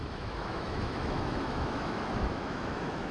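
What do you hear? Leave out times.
Waves breaking on the shore in a steady rush, with wind buffeting the microphone.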